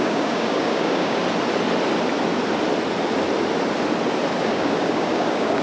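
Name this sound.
waves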